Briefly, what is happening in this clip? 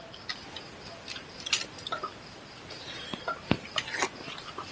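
Close-miked wet chewing and lip smacking of a man eating curry and rice by hand.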